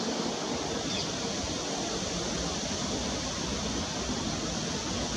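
Wind blowing through a plane tree's leaves: a steady rushing noise that keeps an even level throughout.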